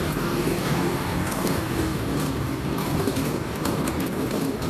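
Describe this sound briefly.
Motor scooter riding through city street traffic: a steady engine hum with road noise, and other scooters and cars running close by.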